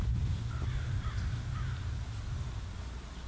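Crows cawing: a few short, falling calls about half a second in, over a low, steady rumble.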